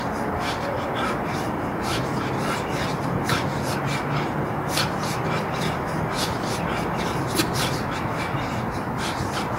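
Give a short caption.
Feet shuffling and scuffing on a concrete floor during shadowboxing footwork, with irregular light ticks and a few sharper scuffs, over a steady background hiss.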